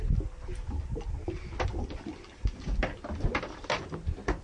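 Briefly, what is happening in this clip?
Wind rumbling on the microphone and water against a small boat's hull, with scattered knocks and clatter on deck as a fish is reeled in, landed and handled.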